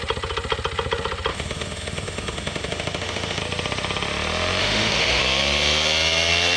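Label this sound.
motorcycle engine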